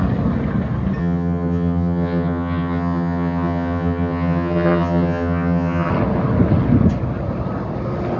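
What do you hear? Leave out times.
Wind buffeting the microphone on a moving ferry's open deck, with the ferry's wake rushing.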